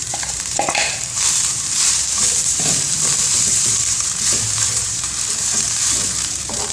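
Fresh mint leaves sizzling as they sauté in hot oil in a nonstick frying pan, stirred with a wooden spatula that taps and scrapes the pan. The sizzle swells about half a second in and holds steady.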